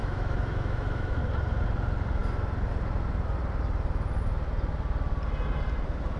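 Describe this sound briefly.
Motor scooter running at riding speed with steady wind rumble, in city traffic.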